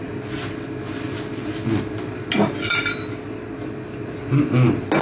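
A metal spoon clinking and knocking against a ceramic plate as the plate is handled: a few separate clinks, with the heaviest knocks near the end.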